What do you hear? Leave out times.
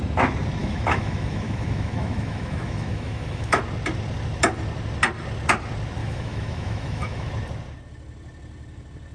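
A road vehicle on the move: a steady low engine and road rumble.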